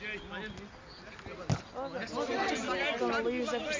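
Voices talking and calling on and around a football pitch, with one sharp thud of a football being kicked a little under two seconds in.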